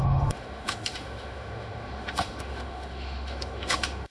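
A post hole digger working a hole in the ground: a few sharp knocks as it strikes the soil, the loudest about two and a half seconds in. Steady outdoor background noise sits under the knocks and drops about half a second in.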